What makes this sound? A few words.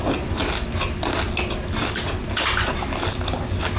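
chewing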